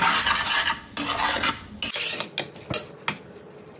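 Metal slotted spatula stirring and scraping millet fried rice around a stainless steel sauté pan: a quick run of scraping strokes, then about five sharp clicks of the spatula against the pan in the second half.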